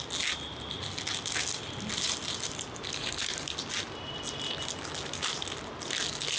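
Shiny plastic gift wrapping crinkling and rustling in the hands as a gift is unwrapped, in irregular crackly bursts that die down shortly before the end.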